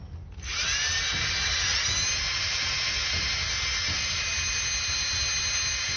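Handheld power drill with an 1/8-inch bit boring into a painted wooden tray: the motor starts about 0.5 s in, its high whine rising in pitch as it spins up and again about a second later, then running steady.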